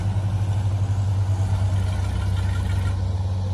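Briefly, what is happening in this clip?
Dump truck's diesel engine running at raised revs while the hydraulic hoist tips the loaded bed. The engine note is steady, dropping and picking up again a few times.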